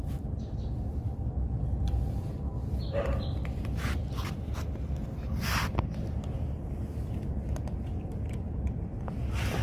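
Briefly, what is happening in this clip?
Several cats eating dry kibble: small crunches and clicks of pellets.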